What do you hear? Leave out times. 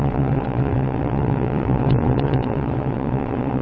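Suzuki Wagon R (MH23S) kei car being driven, heard from inside the cabin: the small three-cylinder engine's steady hum under tyre and road noise.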